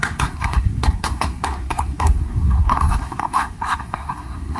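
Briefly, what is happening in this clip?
Plastic clicks, taps and rattles of a small toy's battery compartment being opened and handled and an AA battery pushed into its spring contacts, in many short irregular bursts.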